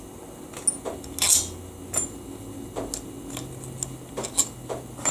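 Loosened valve body bolts of a U140 automatic transaxle being pulled out by hand and set down: a scattering of light metallic clicks and ticks, with one louder clink about one and a half seconds in.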